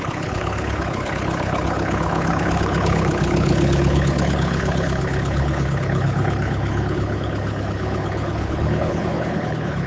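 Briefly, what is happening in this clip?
A vintage grey tractor's engine running as the tractor drives toward and past the camera.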